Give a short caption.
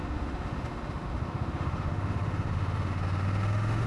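Suzuki S40 Boulevard's 650 cc single-cylinder engine running under way, heard from the rider's seat.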